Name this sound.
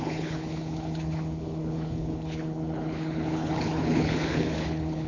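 ocean waves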